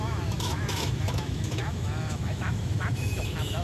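Voices talking over a steady low rumble of street traffic.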